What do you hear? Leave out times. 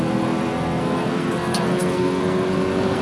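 Mercedes-Benz E55 AMG's supercharged V8 accelerating hard, heard from inside the cabin over heavy road and wind noise.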